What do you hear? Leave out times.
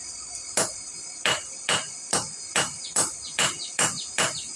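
Hand hammer forging a chisel (tatah) on a small round steel anvil.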